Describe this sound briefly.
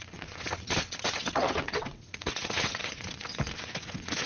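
Blocks of gym chalk being crushed, a continuous run of dry, crunchy cracks and crumbling with no pauses.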